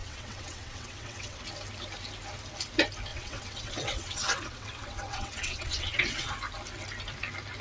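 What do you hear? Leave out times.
Curry faintly bubbling in a wok, with scattered taps and scrapes of a wooden spatula stirring it, over a low steady hum.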